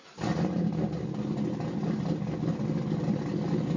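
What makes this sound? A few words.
car engine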